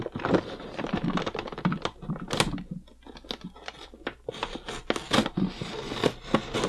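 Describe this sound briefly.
X-Acto hobby knife scoring and sawing through the clear plastic blister of a toy package: a dense, irregular run of scratching, crackling and clicking as the blade drags and the plastic flexes. The blade may be dull enough to want sharpening.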